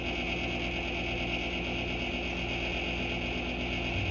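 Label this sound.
motor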